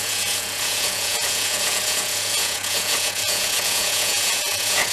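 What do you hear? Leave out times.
Disc sander running with a steady low hum while a small Western red cedar ring is pressed against the spinning disc, giving a loud, even sanding hiss as its edge is smoothed.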